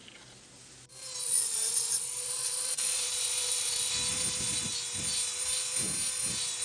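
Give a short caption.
Handheld rotary tool running with a steady high-pitched whine as it grinds the metal body of a die-cast toy tractor.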